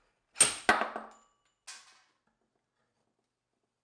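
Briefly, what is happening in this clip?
Light handling and scraping noises.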